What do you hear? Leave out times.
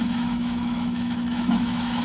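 Steady low hum with faint hiss: background room tone in a pause between question and answer.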